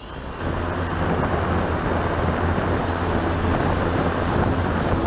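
Blade 350 QX3 quadcopter's electric motors and propellers spinning up over about a second, then running steadily with a low hum, rushing prop noise and a high whine while the drone is still on the ground.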